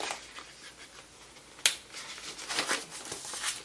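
Paper planner pages being handled and fitted onto a discbound planner's metal discs: soft rustling with small clicks, and one sharp click about two seconds in.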